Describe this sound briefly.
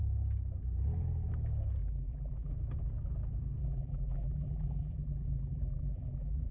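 Off-road 4x4 engines running under throttle over rough ground. The engine note shifts up and down, with scattered knocks and rattles from the vehicles bouncing on the track.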